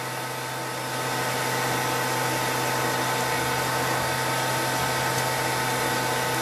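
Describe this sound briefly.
Steady electrical hum of a running machine.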